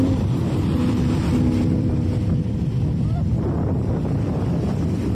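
Strong wind buffeting the microphone over the wash of breaking surf, a steady rumbling noise throughout.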